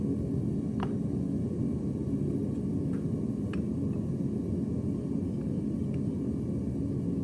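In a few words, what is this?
furnace burner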